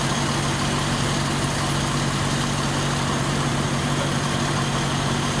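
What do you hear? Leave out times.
Pierce fire engine's diesel engine idling with a steady hum.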